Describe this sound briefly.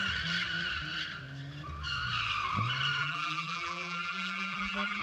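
A sports car's engine revving up and down again and again as it drives a cone course, with its tyres squealing through long slides.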